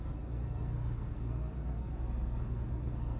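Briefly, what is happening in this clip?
Steady low machinery drone, with a few sharp knocks of a knife against a stainless-steel work table.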